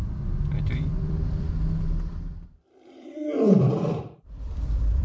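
Steady low engine and road rumble inside a moving car's cabin, which cuts out about two and a half seconds in. A short, loud sound gliding down in pitch fills the gap for about a second, then the cabin rumble returns suddenly.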